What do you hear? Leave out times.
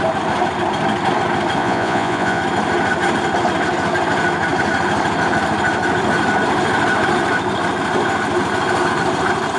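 Steam road roller running along a tarmac road: a steady mechanical clatter and rumble from its iron rolls and motion.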